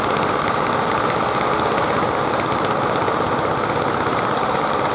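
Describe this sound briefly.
Fishing boat engine running steadily.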